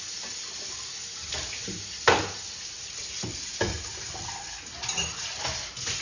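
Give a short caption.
Kitchen faucet running steadily into a stainless steel sink and splashing over stacked pots and bowls, with dishes clattering as they are rinsed and moved.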